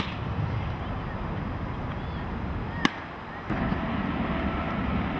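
Three sharp smacks of a baseball at home plate, hitting the bat or popping into the catcher's mitt: one just after the start, one about halfway through and one near the end, over a steady wind and distant traffic hiss.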